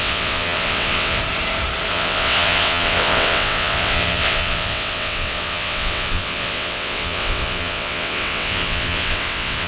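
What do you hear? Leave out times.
Airbus A321's twin jet engines running at idle with a steady whine over an uneven low rumble, as the airliner starts to taxi.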